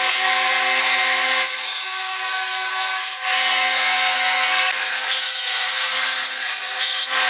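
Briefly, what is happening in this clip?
Table saw running with a steady whine while its blade cuts into an upright wooden workpiece, in a run of short passes that each add a rasping burst of cutting noise.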